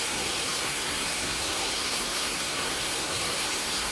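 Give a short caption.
A 1995 Haas VF-3 CNC mill's spindle and end mill cutting a metal block, a steady run of cutting noise with a hiss from the coolant spray nozzle aimed at the cut.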